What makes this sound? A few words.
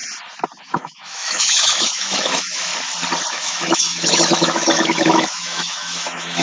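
person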